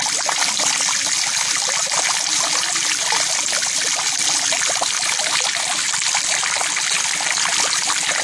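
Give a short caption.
Water falling in thin streams onto the surface of a garden pond, splashing steadily with a dense hiss of droplets.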